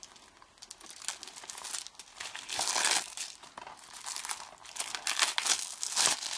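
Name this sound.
plastic wrap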